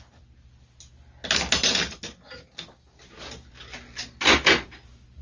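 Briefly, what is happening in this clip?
Clicks and light rattles of grooming tools being handled.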